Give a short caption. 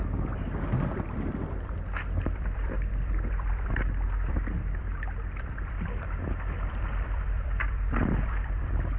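Creek water lapping and splashing just below the microphone of a tube floating downstream, over a steady low rumble.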